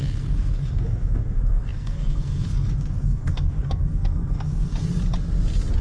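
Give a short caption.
Inside the cabin of a 2023 Lexus NX: steady road and tyre rumble.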